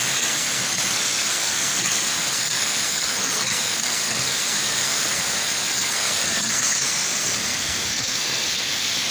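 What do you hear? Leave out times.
Waterfall rushing: a steady, unbroken wash of falling water.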